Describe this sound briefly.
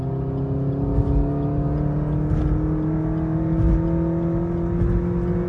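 Suzuki Baleno's 1.2-litre four-cylinder petrol engine, heard from inside the cabin under full-throttle acceleration.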